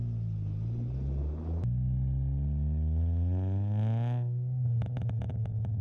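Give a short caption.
Volkswagen Jetta MK2's four-cylinder engine and exhaust driving along: a steady note.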